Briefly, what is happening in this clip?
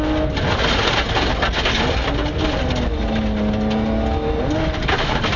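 BMW 325 Group H rally car's engine at full throttle, heard from inside the cabin. It climbs in pitch through each gear and drops back at every upshift, several times over. Gravel crackles and pings against the car's underbody throughout.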